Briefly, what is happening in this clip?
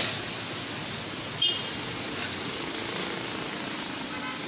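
Street traffic: motor scooters passing close and other vehicles running, a steady engine and road noise. Four short sharp sounds cut through it, two of them brief high beeps.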